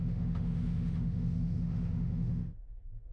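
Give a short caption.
A pickup truck's engine idling steadily under splashing water.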